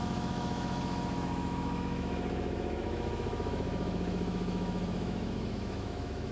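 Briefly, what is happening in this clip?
Engine of the river ferry running steadily as it crosses, a low, even engine tone.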